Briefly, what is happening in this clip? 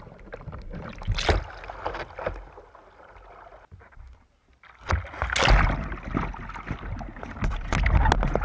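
Sea kayak repeatedly capsizing and rolling back upright.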